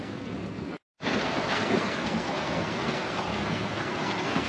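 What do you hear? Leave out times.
Water rushing and splashing along a sailing yacht's hull under way, with wind buffeting the microphone.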